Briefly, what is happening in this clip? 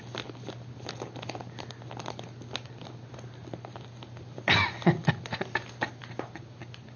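Plastic crisp bag crinkling and rustling as a cat rummages inside it with its head.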